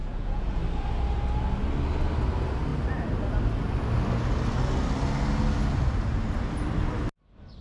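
Motor vehicle traffic passing close on a city street: a loud, steady engine and road rumble that swells up in the first second, then cuts off suddenly near the end.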